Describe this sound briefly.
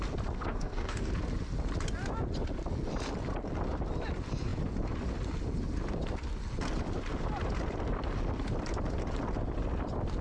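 Wind rushing over the camera microphone during a fast mountain-bike descent, mixed with the bike's tyres rolling on dirt and a few short knocks and rattles from the bike over bumps.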